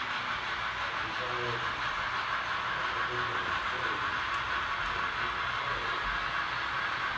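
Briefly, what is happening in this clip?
Model train running on the layout track: a steady, even rolling noise without pause, with faint voices in the background.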